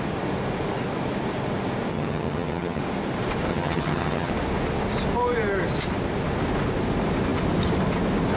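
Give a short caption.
Flight-deck noise of an Airbus A320-family airliner on its landing rollout.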